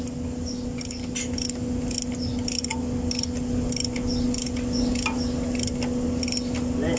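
Socket ratchet clicking in short irregular strokes, about three clicks a second, while loosening the bolts on a truck transmission's gearshift housing, over a steady low hum.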